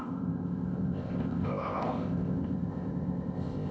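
A steady, low droning hum, with a faint voice briefly about one and a half to two seconds in.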